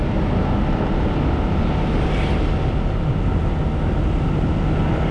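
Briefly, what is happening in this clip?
Steady rumble of wind and road noise from riding along a street on an open vehicle, heaviest in the low range, with wind buffeting the microphone.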